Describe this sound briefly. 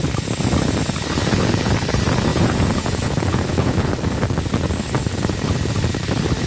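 Electric power-tool motor running steadily, a loud continuous mechanical drone with no pauses.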